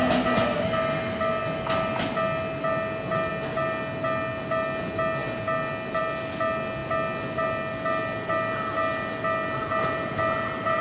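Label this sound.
level crossing alarm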